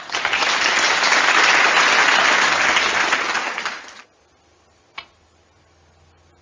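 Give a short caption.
Arena audience applauding.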